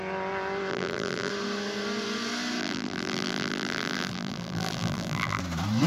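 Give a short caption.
Rally car engine revving hard, its pitch dropping and climbing again as the driver lifts and changes gear through the tyre chicanes.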